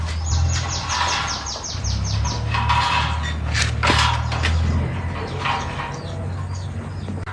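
Birds chirping, with a quick run of short falling high chirps about half a second in, over a steady low hum.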